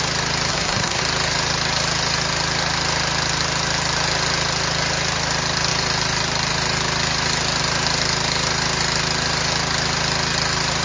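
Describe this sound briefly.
Scotts by Murray 1542 lawn tractor's engine running.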